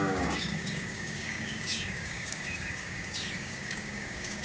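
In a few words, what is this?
cow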